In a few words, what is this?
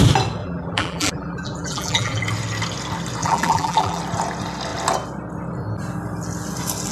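saucepan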